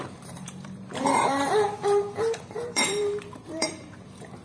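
Metal spoon clinking and scraping against a ceramic bowl while eating, with two sharp clinks about three seconds in, a little under a second apart.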